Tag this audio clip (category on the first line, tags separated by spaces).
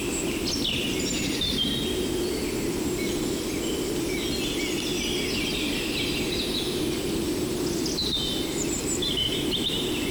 Soundscapes > Nature
weather-data modified-soundscape sound-installation nature data-to-sound soundscape Dendrophone raspberry-pi natural-soundscape artistic-intervention field-recording phenological-recording alice-holt-forest